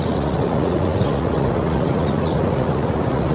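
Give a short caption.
Steady low outdoor rumble with no distinct impacts.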